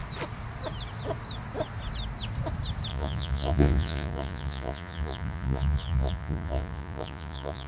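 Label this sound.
chickens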